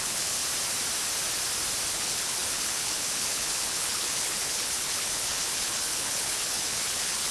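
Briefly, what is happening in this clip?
A 7-ton-class liquid-propellant rocket engine for the KSLV-II Nuri third stage firing at steady thrust in a long-duration hot-fire test. The exhaust makes a loud, unchanging rushing hiss.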